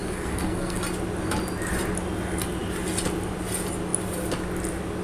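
Eating by hand: fingers squishing curry-soaked food and working a chicken leg bone on a steel plate, with scattered small wet clicks and smacks over a steady low hum.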